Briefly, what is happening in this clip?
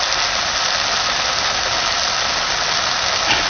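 Steady high-pitched chirring of insects in the grass.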